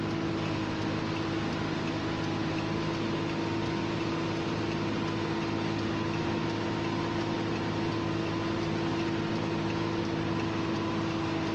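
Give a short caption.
Hino truck's diesel engine pulling hard in first gear up a steep mountain road, heard from inside the cab as a constant drone that holds one pitch throughout.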